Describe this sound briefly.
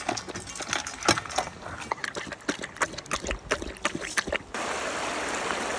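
A Doberman lapping water from a collapsible bowl.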